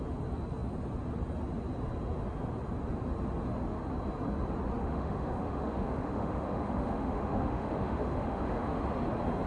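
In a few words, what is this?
city noise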